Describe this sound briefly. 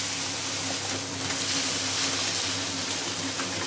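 Lager malt grain poured from a plastic bag into mash water, with the bag rustling and the grain and water stirred by hand, over a steady low hum.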